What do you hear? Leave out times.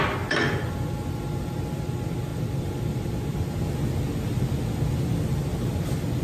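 A steel 1-2-3 machinist block knocking against steel.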